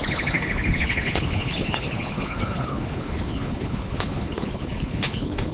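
Forest ambience: birds singing over a steady low background rush. A fast, even trill comes first, then strings of quick, high, looping notes, with a few sharp ticks in between.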